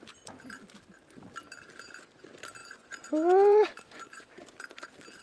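A single short call from a farm animal, about half a second long, rising in pitch and then held, about three seconds in. Faint scattered clicks run underneath it.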